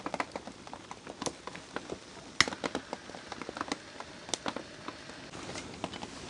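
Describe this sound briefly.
Wood fire crackling as it catches in a grill, with scattered sharp pops.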